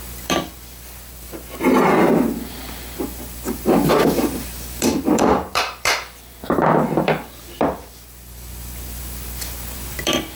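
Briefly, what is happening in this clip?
Wooden chair rocker pieces and dowels being handled and fitted together on a workbench. There are scattered sharp wooden knocks and clicks, and several short rubbing scrapes.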